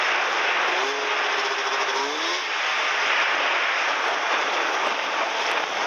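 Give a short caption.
Snowmobile riding along a snowy trail.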